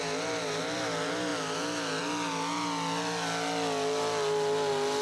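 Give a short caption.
Pro Stock 4x4 Chevrolet pulling truck's engine at full throttle as it pulls the weight-transfer sled.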